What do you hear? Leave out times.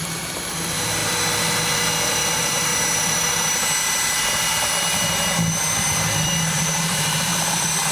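Milwaukee electric mixing drill driving a box paddle through polishable concrete topping in a plastic barrel, its motor running with a steady high whine. The level steps up and down a few times.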